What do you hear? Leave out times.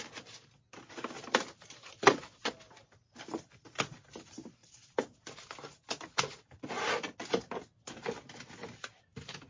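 Packs of sandpaper, sanding discs and grinding wheels being lifted out of a plastic bucket and set down on a wooden workbench. The paper packaging rustles irregularly and the discs clack lightly.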